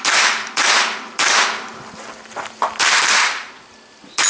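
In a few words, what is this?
carbine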